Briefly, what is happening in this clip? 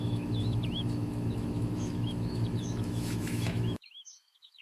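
Small birds chirping, with short calls that dip and sweep in pitch, over a steady low hum.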